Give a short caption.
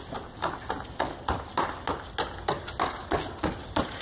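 A child's shoes running on a concrete driveway.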